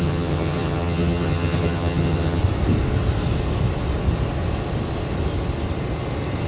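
Airbus A320neo jet engines running as the airliner rolls along the runway: a steady low rumble with a faint high whine above it.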